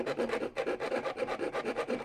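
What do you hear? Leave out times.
Hand file rasping in quick short strokes across the edge of a brass part on a sheet-metal model equipment bin, taking off a sharp overhanging edge.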